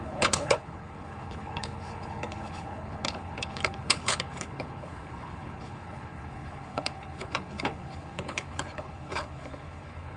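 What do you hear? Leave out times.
Scattered metallic clicks and knocks of a pry bar working the shifter cable ends off a Dodge Neon's manual transaxle.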